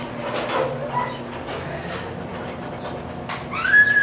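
Five-week-old Siberian husky puppies whimpering: a few short high whines about a second in, then a louder whine that rises and holds near the end, with some rustling around them.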